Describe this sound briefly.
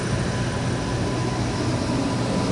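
Adelaide Metro 3000-class diesel railcar running past the station platform.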